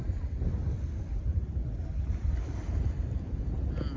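Wind blowing across a phone's microphone by the water, a steady low buffeting.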